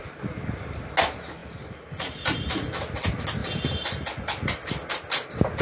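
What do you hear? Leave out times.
Kitchen knife chopping leafy greens finely on a plastic cutting board.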